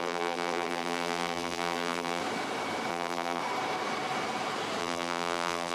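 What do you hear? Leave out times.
KiHa 85 series diesel railcars rolling past close by along the platform: a steady rolling noise of wheels on rail and the train's diesel engines.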